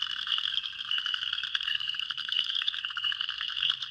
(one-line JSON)
{"title": "Lunsford Corner, Lake Maumelle, Arkansas, USA - Cricket frogs and spring peepers near Lake Maumelle, March 18, 2020", "date": "2020-03-18 19:45:00", "description": "March 18, 2020... recorded ~ 7:45 pm on warm evening after many days of rain, near Lake Maumelle, central Arkansas, USA. Cricket frogs and spring peepers are the main frog calls. Recorded using old Telinga microphones (obsolete) and a Sony D50 recorder.", "latitude": "34.91", "longitude": "-92.55", "altitude": "106", "timezone": "America/Chicago"}